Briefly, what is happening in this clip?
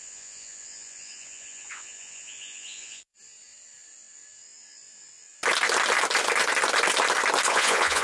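Mouth whistle imitating a bird call to lure birds to a birdlime trap.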